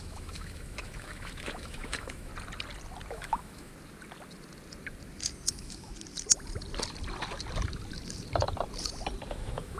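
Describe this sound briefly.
Canal water splashing and sloshing close to the microphone as a person swims, with many irregular splashes over a low rumble of moving water.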